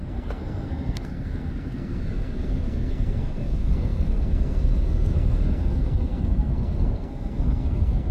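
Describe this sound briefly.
Steady low rumble of a car on the road, heard from inside the car.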